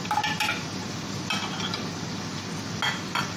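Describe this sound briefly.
A spoon clinking and scraping against a plate while food is served.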